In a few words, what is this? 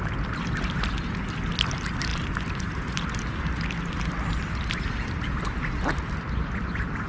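mallard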